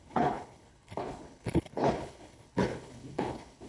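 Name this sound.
knocking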